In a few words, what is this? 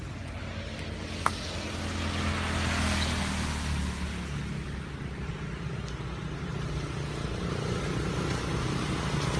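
vehicle engine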